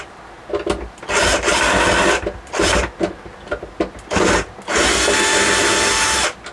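Cordless drill-driver backing screws out of a Vacuflush toilet's plastic pedal cover, running in several short bursts with pauses between them, the longest burst near the end.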